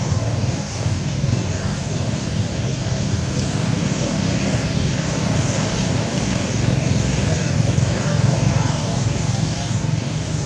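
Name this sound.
background noise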